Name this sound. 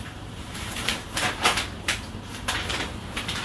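dishwasher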